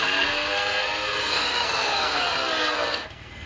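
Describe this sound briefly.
Off-road 4x4 engine revving hard in repeated surges, its pitch falling and rising, while pulling on a recovery rope.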